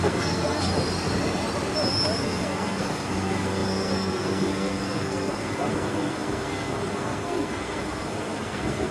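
Steady running noise of a moving passenger train heard from aboard a car: a low, even rumble with a hum underneath.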